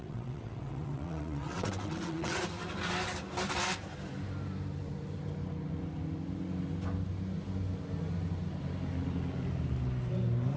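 Tuned hatchback race car's engine revving up and down under hard driving, with a cluster of sharp noise bursts about two to four seconds in and the revs climbing again near the end.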